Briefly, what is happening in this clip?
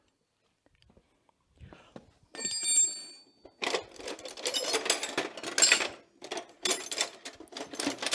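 Metal hand tools clinking and clattering as they are rummaged through in search of the right size wrench. The sound comes in bursts with quiet gaps.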